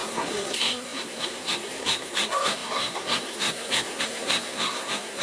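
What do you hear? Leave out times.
Honey bee colony buzzing steadily around its opened comb.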